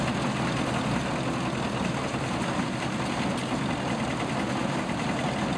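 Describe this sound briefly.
Zoomlion compact rice combine harvester running steadily as it cuts through standing rice: a loud, even engine and machinery noise.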